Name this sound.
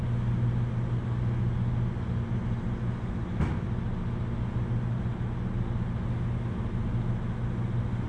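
air compressor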